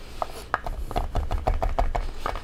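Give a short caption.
Chef's knife rapidly chopping fresh dill on a wooden cutting board: a fast, uneven run of light knocks as the blade strikes the wood.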